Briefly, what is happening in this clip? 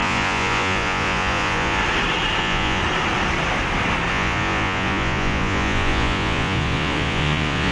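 Heavy city road traffic: trucks, cars and motorcycles passing close by with a steady mix of engine and tyre noise.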